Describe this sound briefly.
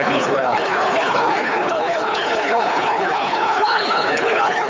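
Wrestling arena crowd, many voices shouting and calling out at once at a steady loud level.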